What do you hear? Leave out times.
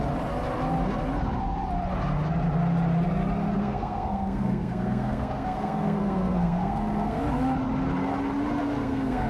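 Drift car's inline-six engine on the throttle, its pitch rising and falling again and again as the revs swing through the slides, over the hiss and squeal of tires sliding on the asphalt.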